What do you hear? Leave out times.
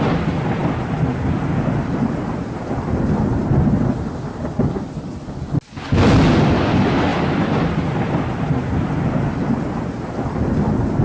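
Thunder and rain.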